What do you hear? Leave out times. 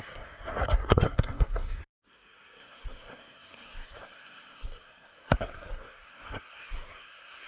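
Small waves washing over a rocky, pebbly shoreline, a steady hiss.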